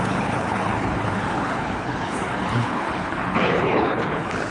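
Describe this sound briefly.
Road traffic passing on a wide street: tyres and engines of vehicles going by.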